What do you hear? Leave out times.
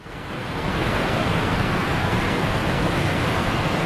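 Waterfall rushing in a steady, dense hiss of falling water.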